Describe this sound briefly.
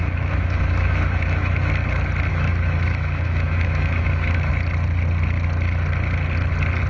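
Motorboat engine running steadily under way, a loud, even low drone, with the rush of water from the wake.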